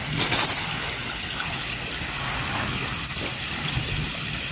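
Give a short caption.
Steady, high-pitched insect chorus trilling without a break, with a few faint clicks.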